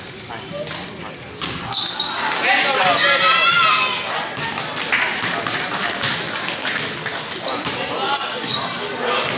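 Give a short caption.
Basketball bouncing on a gym floor during play, with short sneaker squeaks and spectators' voices. The voices grow louder.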